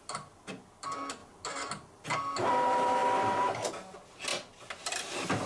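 Computerized embroidery machine stitching a placement line, the needle clicking unevenly. About two and a half seconds in, a motor whirs for about a second as the machine stops and drives the hoop to a new position. A few separate clicks follow.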